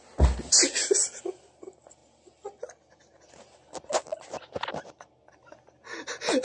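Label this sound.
body thump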